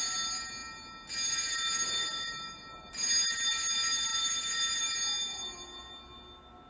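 Altar bells (sanctus bells) rung three times at the elevation of the chalice. Each ring is a bright cluster of high bell tones, and the third is left to ring out and fade over a few seconds.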